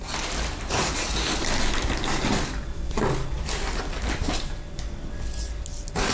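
Rustling and crinkling as fur sandals and their plastic and cardboard packaging are handled, in three bouts, with a sharp knock about one and a half seconds in.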